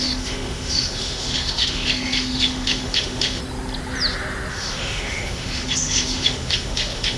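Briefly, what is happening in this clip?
Wild birds chirping and trilling, many calls overlapping in fast runs of short high notes. Underneath is a low steady hum.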